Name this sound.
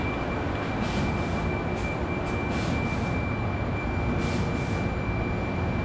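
factory machinery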